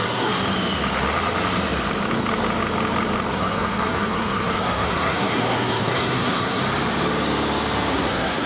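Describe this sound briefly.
Caterpillar 3208T turbocharged V8 diesel engine running out of a vehicle, on the shop floor.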